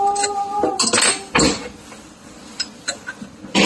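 Metal clinks and scrapes of an Allen key against the underside of a garbage disposal as it is worked into the hex socket to turn the jammed motor by hand. Louder scrapes come about a second in and near the end, with a few light ticks between.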